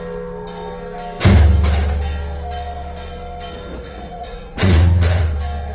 Firecrackers and fireworks, Many people gathered In the temple, Matsu Pilgrimage Procession